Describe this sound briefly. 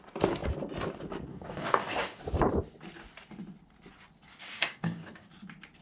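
Large wall-art sticker sheet and its paper backing rustling and crinkling as they are handled and peeled apart, in irregular bursts with sharp crackles.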